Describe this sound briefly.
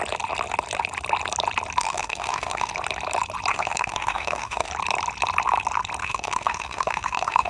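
A thin, steady stream of coffee pouring into a cup and splashing into frothy coffee. It starts abruptly and runs without a break, its pitch rising slowly as the cup fills.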